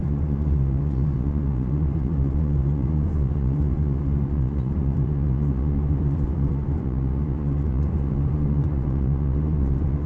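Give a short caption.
Steady low cabin roar inside a Boeing 737-900ER, heard from a window seat by the wing on approach with the flaps extended: engine and airflow noise that holds even throughout.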